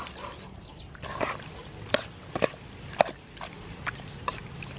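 A metal spoon stirring octopus in a thick chili-sauce marinade, in a stainless steel bowl: wet squelching, and a series of sharp clinks of spoon against bowl, about six of them between two and four and a half seconds in.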